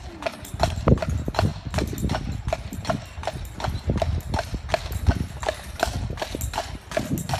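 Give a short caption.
Clydesdale's hooves clip-clopping on a paved road in a quick, even rhythm as it pulls a carriage, with a low rumble underneath.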